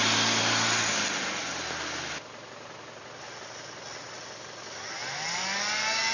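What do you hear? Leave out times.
Off-road 4x4 engines heard across a few short cuts: an engine running.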